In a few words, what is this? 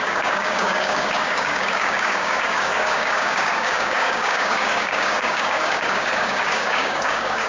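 applause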